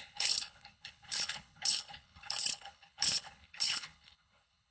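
Hand ratchet wrench clicking in short bursts, about six return strokes, as a bolt on a steering box skid plate is run in; it stops about four seconds in.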